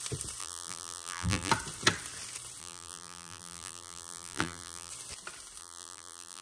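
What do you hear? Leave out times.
Food sizzling steadily in a hot frying pan, with sharp clicks and scrapes now and then as it is stirred and turned.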